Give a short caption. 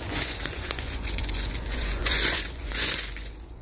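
Footsteps crunching through dry leaf litter and twigs.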